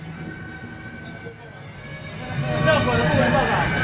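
People's voices over street traffic noise, with louder calling starting about two and a half seconds in.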